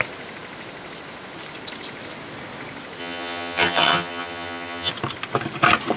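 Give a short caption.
Handling noises of a cordless screwdriver's motor and battery pack being fitted into its plastic shell.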